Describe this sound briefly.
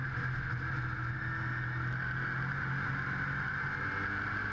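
Modified race car's engine running hard at racing speed, heard from on board the car, its pitch rising and falling repeatedly as it goes around the oval.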